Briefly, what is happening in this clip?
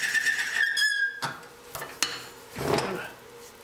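A 1-1/8 inch Forstner bit boring into a spinning block of box elder on a wood lathe: a loud, steady cutting hiss with a squealing tone.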